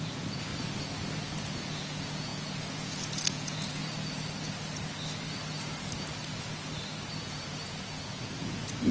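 Small campfire of split kindling being tended by hand: light clicks and crackles of the dry wood, one sharper click about three seconds in, over a steady hiss. A short low rustle of handling comes near the end.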